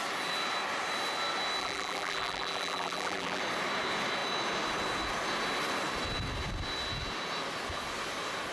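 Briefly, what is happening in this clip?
Airbus A350-900 airliner's Rolls-Royce Trent XWB jet engines at takeoff thrust: a loud, steady jet roar through the takeoff roll and climb-out.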